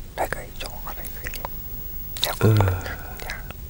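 A man whispering into another man's ear, very faint, followed near the end by a short, low murmured voice.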